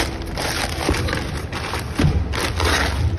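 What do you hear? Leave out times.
Plastic courier mailer bag being handled and torn open by hand: crinkling and rustling of the plastic with several sharp snaps.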